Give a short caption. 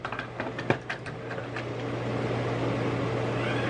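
A plastic eyebrow-makeup compact being handled and opened, with a few sharp clicks, over a low steady hum.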